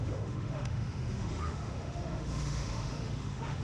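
Busy market street ambience: a steady low rumble of traffic under scattered chatter of passers-by.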